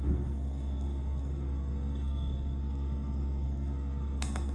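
Steady low background hum with a faint steady higher tone, and two short faint clicks near the end.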